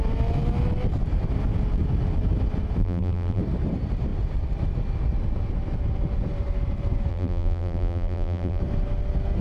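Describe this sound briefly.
Yamaha FZ1's inline-four engine accelerating.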